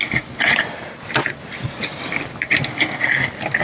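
Scraping and small knocks of stones and clay being dug out, with one sharp knock about one and a half seconds in.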